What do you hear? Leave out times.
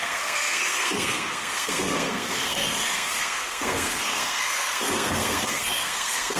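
Electric RC off-road buggies, among them a Schumacher Cat L1 with a brushless motor, running laps on a carpet track. The motors whine up and down in pitch with the throttle, and short knocks and thumps come from the cars landing and hitting the track.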